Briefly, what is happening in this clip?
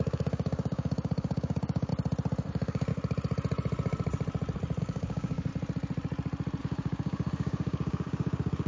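Predator 212 single-cylinder four-stroke engine on a Coleman minibike, running steadily at an even speed.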